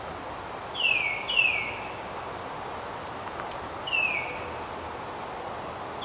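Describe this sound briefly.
Northern cardinal singing: clear whistled notes that slide downward in pitch, two in quick succession.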